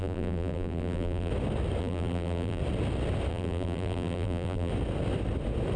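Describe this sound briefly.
Mazda MX-5 Cup race car's four-cylinder engine running at speed on track, largely covered by a steady, heavy rush of wind buffeting the microphone at the open cockpit. The overall level stays loud and even throughout.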